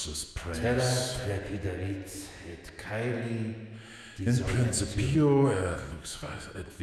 Speech > Solo speech
Creepy Latin Speech 5 (multi-layer)
A couple different voices saying random latin words, praying, summoning, spell, chanting. Ends with "amen". Made for a story.
creepy, drama, eerie, ghost, Gothic, haunted, latin, prayer, praying, preist, scary, sinister, spookie, spooky, summoning, thrill